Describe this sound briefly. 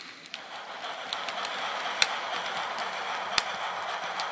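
H0 scale model train running along the layout's track, heard from a camera riding on it.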